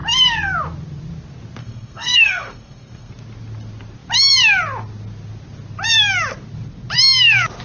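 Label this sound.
kitten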